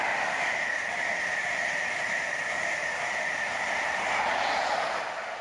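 High Speed Train (InterCity 125) with Class 43 power cars running through the station at speed: a loud, steady rush of wheels on rail with a steady high whine as the coaches pass. The noise swells briefly about four and a half seconds in as the rear power car goes by, then falls away as the train recedes.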